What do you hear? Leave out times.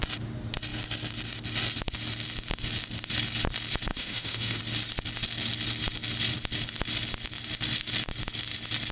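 Stick-welding arc on steel C-channel: a few sharp crackles as the electrode is struck.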